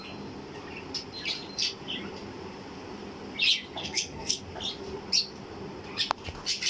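Pet budgerigars chirping: a few short chirps about one and a half seconds in, then a busier run of quick chirps from about four seconds on.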